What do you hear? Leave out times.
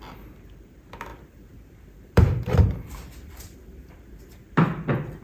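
A series of dull knocks and thuds from kitchenware being handled on a countertop.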